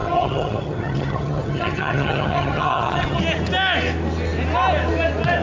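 Scattered shouts and calls of footballers on the pitch during open play, over a steady low hum, with one sharp thump of a ball being kicked near the end.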